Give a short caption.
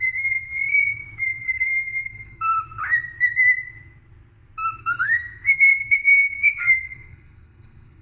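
Cockatiel whistling a repeated tune.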